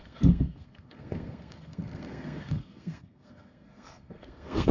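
A large cardboard box holding a solar panel being slid and scraped across a pickup's tailgate onto a cart. There is a sharp thump about half a second in, scraping in the middle, and a louder thump near the end as the heavy box nearly gets away.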